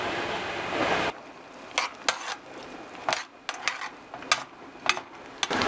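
Steady hiss of a gas stove burner, then a pan of fava beans simmering, with scattered sharp pops of bursting bubbles for about four seconds. The steady hiss comes back near the end.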